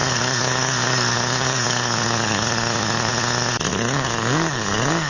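Small two-stroke glow engine of a 1/10-scale nitro RC touring car, just started and being run in for the first time. It runs with a steady, even buzz, then from about four seconds in its speed rises and falls about twice a second.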